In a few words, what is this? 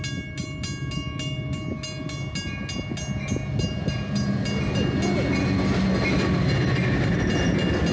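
train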